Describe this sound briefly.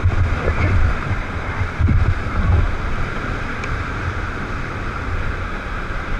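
Whitewater rapids rushing steadily around the raft.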